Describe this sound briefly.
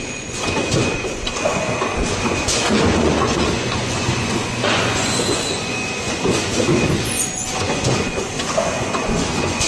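Richpeace automatic cup mask production line running.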